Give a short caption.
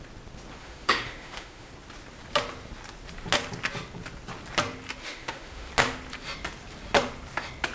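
Hard sugar candy and tools knocking on a work table during handmade candy making: irregular sharp knocks and clicks, some with a short ringing tone, about a dozen in all.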